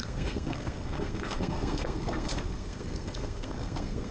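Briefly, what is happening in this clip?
People chewing and eating with their hands: wet mouth smacks and small irregular clicks, over a faint steady hum.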